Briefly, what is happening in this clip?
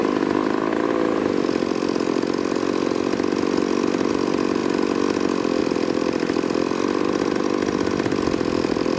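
Two-stroke brush cutter engine with an expansion-chamber exhaust and power filter, running steadily under a motorcycle-style twist throttle.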